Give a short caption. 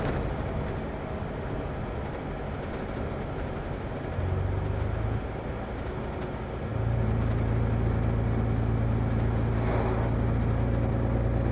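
Engine and road noise inside a moving vehicle's cab, a steady drone while driving at road speed.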